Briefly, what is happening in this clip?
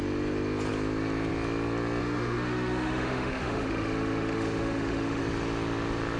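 Suzuki Gixxer 250's single-cylinder engine pulling hard.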